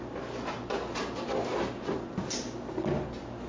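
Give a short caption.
Scattered light knocks and scrapes of cardboard packaging being handled and set down on a tabletop cutting mat.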